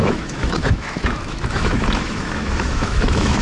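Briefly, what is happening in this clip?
Mountain bike riding fast down a rough trail: the tyres run with a steady rumble, and the bike knocks and rattles over the bumps.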